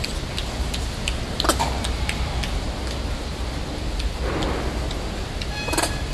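Light, irregular clicks and ticks of a wire-mesh cage as a baby monkey climbs and shifts about on the bars, with a couple of sharper knocks and a brief rustle, over a steady low hum.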